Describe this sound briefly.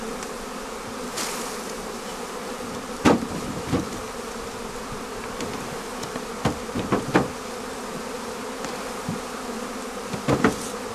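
A mass of honeybees swarming and buzzing steadily around an opened hive. Sharp knocks now and then break through the drone.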